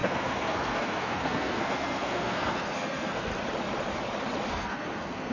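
Rocky mountain stream rushing over stones, a steady rushing noise that fades slightly toward the end.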